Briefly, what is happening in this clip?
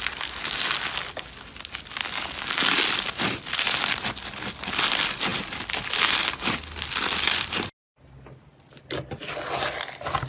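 Hands squeezing and kneading crunchy bead-filled slime, a dense crinkling crackle.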